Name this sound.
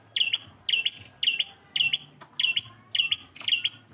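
songbird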